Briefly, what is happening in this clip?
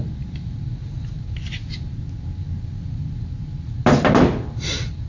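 Plastic parts of a Volvo I-Shift truck gear selector clicking and clattering as they are handled and pulled apart by hand.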